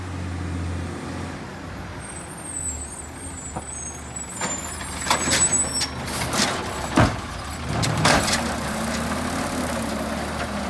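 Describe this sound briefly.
Mack LEU garbage truck with an Amrep automated side-loader arm, running on natural gas, working along the street: engine running, air-brake hisses, and scattered knocks and clunks from the arm handling carts.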